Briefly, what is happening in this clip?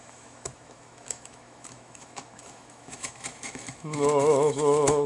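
Scattered light clicks and scrapes of a box cutter working on a cardboard box and its packing tape.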